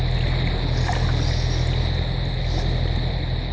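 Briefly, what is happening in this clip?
A small mountain creek flowing with a steady low rumble.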